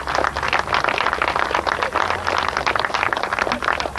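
Audience applauding, with distinct hand claps several times a second.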